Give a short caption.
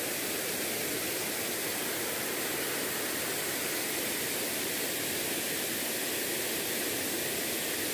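Steady rushing of a small waterfall and a fast, rain-swollen stream.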